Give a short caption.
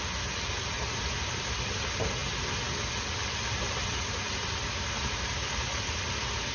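Ground beef patties and sliced onions sizzling steadily in a hot frying pan, with a few brief pops and clicks.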